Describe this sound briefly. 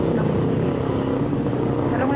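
Street traffic: vehicle engines running steadily, with motorcycles among them, and people's voices talking in the background.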